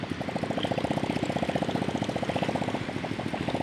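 Motorcycle engine running at low revs close by: a rapid, even putter of firing pulses.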